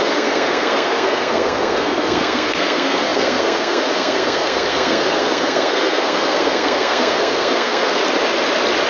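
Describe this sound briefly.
A small creek running steadily, an even, continuous rush of water.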